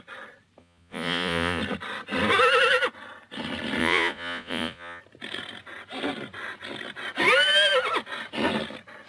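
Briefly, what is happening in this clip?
Horse whinnying: a few high, wavering calls.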